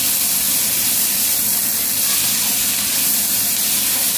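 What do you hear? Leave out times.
Shrimp, onion and garlic sizzling steadily in hot oil in a nonstick wok while a spatula stirs them, with scattered light clicks and scrapes of the spatula against the pan.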